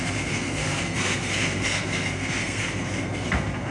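Protective plastic film being peeled off a new glass aquarium and crinkled in the hands: an irregular rustling, with a light knock about three and a half seconds in.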